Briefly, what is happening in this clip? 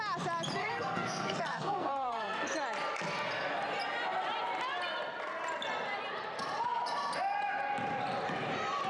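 Basketball game sounds in a large gym: the ball bouncing on the hardwood floor, shoes squeaking, and spectators' voices calling out throughout.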